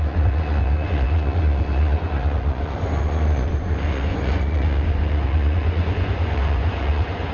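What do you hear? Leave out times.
Diesel freight locomotives approaching and passing close by, their engines making a deep, steady rumble.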